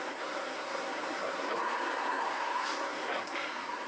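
Summit 24 x 80 manual lathe's headstock running with a steady mechanical hum, while its speed levers are shifted to a higher spindle speed. A click about one and a half seconds in starts a steady whine lasting about a second, and a sharp clunk comes just after three seconds.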